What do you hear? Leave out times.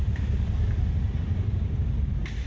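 Volkswagen Kombi van's engine running as the van drives slowly, heard from inside the cab.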